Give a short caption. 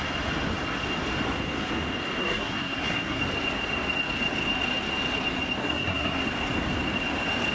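Colas Rail track tamper running along the line on its engine, with a steady high-pitched squeal held on one note throughout.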